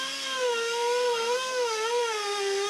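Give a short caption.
Air die grinder with a sandpaper roll whining at high speed, its pitch dipping and wavering as it is pressed against the metal of a Gen 3 Hemi block's oil galleys to chamfer them.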